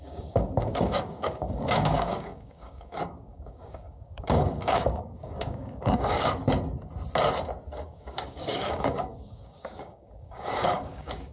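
A goat close to the microphone makes irregular rough rasping and rubbing noises with clicks, in bursts every second or so.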